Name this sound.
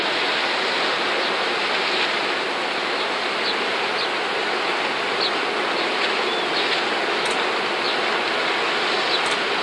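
ambient noise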